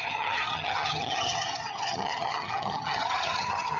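Battery-powered toy trains running on plastic track: a steady whir of the small electric motors with the wheels rattling over the rails.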